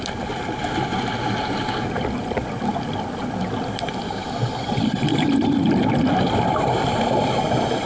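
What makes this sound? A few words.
underwater noise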